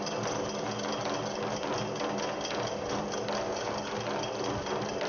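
Nanbu kagura accompaniment: a taiko drum and small hand cymbals playing a fast, even, driving beat.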